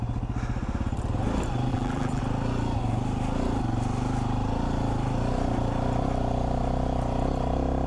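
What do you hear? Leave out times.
Yamaha WR250R's 250 cc single-cylinder four-stroke engine running at low revs in low gear, the revs rising and falling with the throttle several times.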